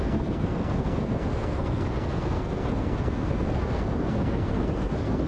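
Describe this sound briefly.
Steady rumbling wind noise on the dashcam microphone, mixed with the road noise of a car driving.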